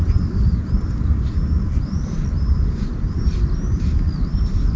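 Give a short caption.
A small bird calling over and over.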